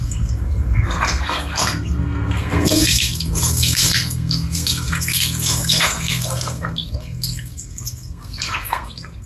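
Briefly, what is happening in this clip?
Water splashing and pouring in irregular bursts as a baby monkey is washed by hand, with water streaming and dripping off its fur onto a tiled floor.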